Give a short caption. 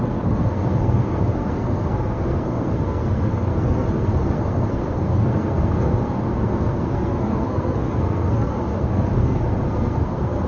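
Steady road and tyre noise and engine drone of a 2010 Toyota Camry LE (2.5-litre inline-four) cruising at an even speed, heard from inside the cabin as a low, unchanging rumble.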